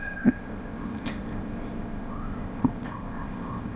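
Steady background noise of the stadium field, with a few faint distant calls and light ticks.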